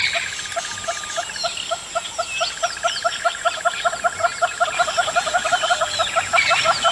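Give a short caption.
Forest wildlife calls.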